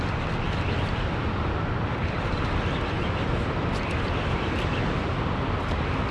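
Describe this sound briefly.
Steady rush of churning water from a dam's turbine outflow and spillways, strongest in the low end, with a few faint ticks.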